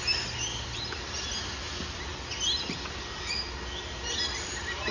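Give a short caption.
Birds chirping now and then over a steady low outdoor rumble, with a few light clicks and rustles from hands working the gate latch parts at the top of a PVC post.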